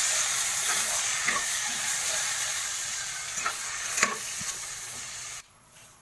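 Beef pieces sizzling as they are sautéed in a stainless steel pot, with a metal spoon stirring and now and then clicking against the pot. The sizzle fades slowly and cuts off suddenly near the end.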